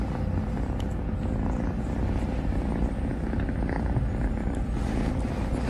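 Black kitten purring steadily while being groomed by an adult cat, a continuous low, fluttering rumble.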